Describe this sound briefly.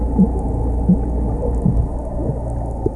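Muffled underwater sound picked up by a camera held in the water: a low rumble with scattered short knocks and thumps.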